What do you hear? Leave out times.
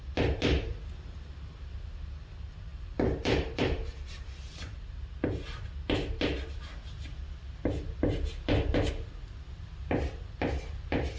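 Chalk writing on a chalkboard: short tapping and scraping strokes in quick bunches as a character and its reading are written.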